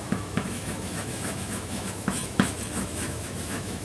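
Chalk writing on a blackboard: irregular short scratchy strokes with sharp taps as the chalk meets the board.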